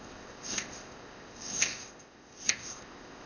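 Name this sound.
knife chopping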